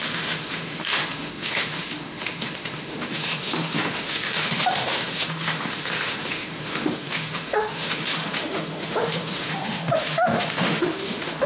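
Berger Picard puppies play-fighting: scuffling and small clicks throughout, with a few short whimpers and yips, the loudest about ten seconds in.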